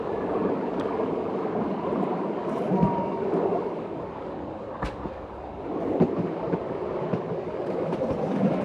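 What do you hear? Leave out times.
Metre-gauge passenger train running, heard from the driver's cab.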